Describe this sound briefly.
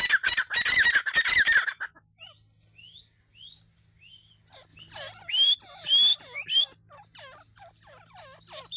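Grey francolins calling.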